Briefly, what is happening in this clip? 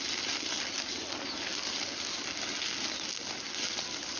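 Open wood fire crackling under whole tandoori chickens roasting on a spit, with the fat sizzling: a steady hiss full of frequent sharp pops.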